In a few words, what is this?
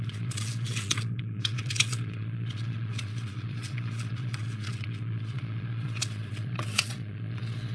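batteries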